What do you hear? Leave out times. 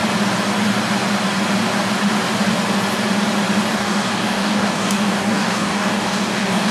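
Small flatbreads frying in a lightly oiled non-stick pan.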